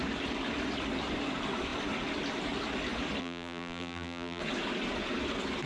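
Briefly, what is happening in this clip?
Steady trickling, running water, with a few faint taps.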